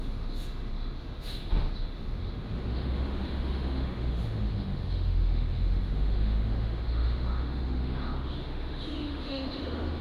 Fengfu Station, 後龍鎮校椅里 - At the station platform
Station information broadcast, High-speed train passing through, Footsteps